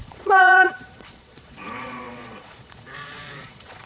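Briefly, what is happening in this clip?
Zwartbles ewes bleating.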